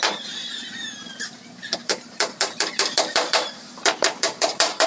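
Hammer tapping nails into a thin wooden board: two strikes, a pause of over a second, then steady runs of quick sharp strikes about five a second.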